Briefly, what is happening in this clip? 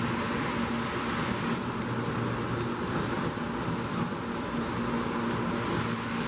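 CPTM 8500-series electric commuter train running into the platform.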